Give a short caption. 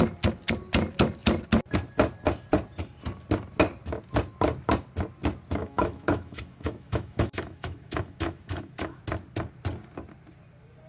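Wooden pestle pounding red chilies and garlic in a mortar.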